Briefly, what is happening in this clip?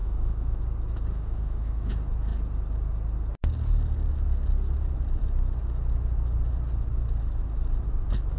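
Steady low rumble of road and engine noise heard inside a car cruising on a motorway.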